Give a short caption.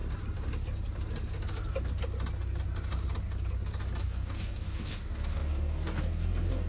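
Jeep engine running while driving on a dirt road, heard from on board.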